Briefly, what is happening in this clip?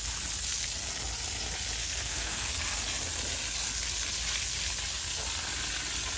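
Steady spray of water on stone stepping stones, washing play sand into the gaps between them.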